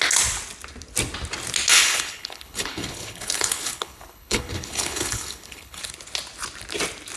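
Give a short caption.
Hands squeezing, stretching and pressing a large lump of bead-filled slime.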